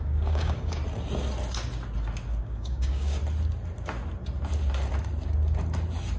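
Handling sounds of a fabric stem bag and its strap being threaded around a bicycle stem: scattered rustles, scrapes and light clicks of strap and bag material, over a low steady hum.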